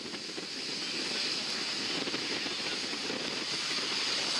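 Lockheed C-130 Hercules's four Allison T56 turboprop engines running as it rolls along the runway: a steady propeller roar with a high turbine whine, growing louder.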